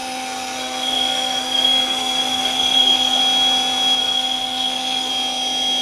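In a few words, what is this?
ducted fan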